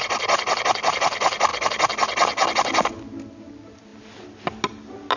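Knife spine scraped rapidly and hard down a ferrocerium rod, about seven strokes a second for some three seconds, striking sparks to light birch-bark tinder. A few sharp clicks follow near the end.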